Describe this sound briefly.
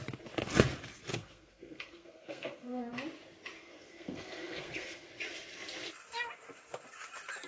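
Spoon clinking and scraping in a small pot as overnight oats are mixed, with knocks of containers being handled.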